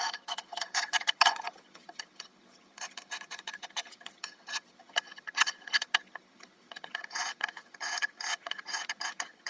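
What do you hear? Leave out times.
Scissors snipping through fabric: a quick, uneven run of crisp clicks.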